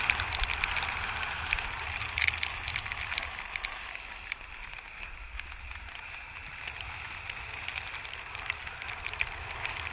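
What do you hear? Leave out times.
Kiteboard skimming over choppy water: a steady rushing of water and spray, with many small taps of rain and spray striking close to the microphone.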